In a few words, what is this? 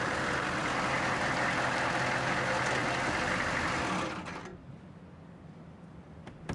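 pickup truck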